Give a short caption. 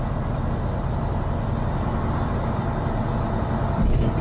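Semi truck driving, heard inside the cab.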